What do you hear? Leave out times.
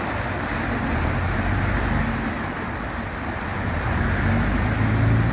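Strong current rushing and churning through an open sluice gate, with the low hum of a boat engine underneath.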